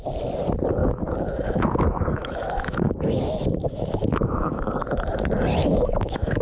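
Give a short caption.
Churning whitewater rushing, gurgling and splashing around a waterproof action camera as it goes under and breaks the surface in the surf, with many short knocks and crackles of water hitting the housing.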